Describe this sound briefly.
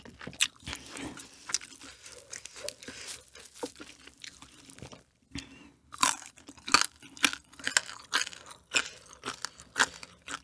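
A person chewing crunchy food close to the microphone: a dense run of crisp crunches and chews.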